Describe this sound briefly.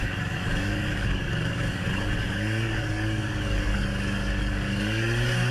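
1996 Yamaha Phazer snowmobile's two-stroke twin engine running under way, its pitch rising and falling with the throttle.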